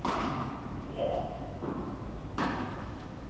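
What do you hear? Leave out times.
Tennis ball being struck by rackets and bouncing on the court during a rally.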